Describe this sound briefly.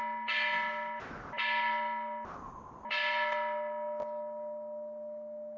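Buddhist temple bell struck again and again, each stroke ringing on. The strokes first come further and further apart.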